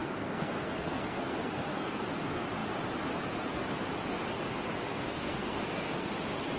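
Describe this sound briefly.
Brown floodwater rushing through a river weir: a steady roar of churning white water. The river is running high with water released through the opened Peechi dam shutters.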